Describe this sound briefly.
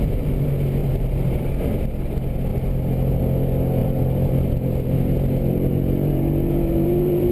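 2012 Ford Mustang GT's 5.0-litre V8 running hard at track speed, heard from inside the cabin, over steady road and wind noise. The engine note climbs in pitch in several long sweeps under acceleration, with brief dips between them.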